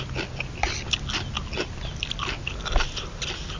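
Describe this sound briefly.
A person chewing and biting a spicy Thai papaya salad with chicken feet and mixed seafood close to the microphone.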